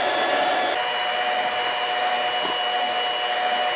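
Electric mixer running steadily with a motor whine as it beats chilled heavy cream with sugar and vanilla, close to stiff peaks.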